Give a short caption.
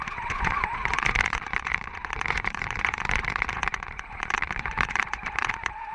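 A radio-controlled car driving through snow, heard from a camera on board: its motor runs and whines, rising and falling with the throttle, over a steady rough rumble of tyres and chassis.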